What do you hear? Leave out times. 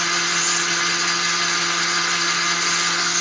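Sujata mixer grinder running, grinding soaked raw rice and coconut with water into dosa batter.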